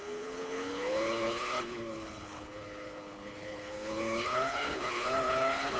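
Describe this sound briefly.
Acer-badged Ferrari V10 of a Prost AP04 Formula One car, heard onboard. The engine pitch falls as the car slows for a corner.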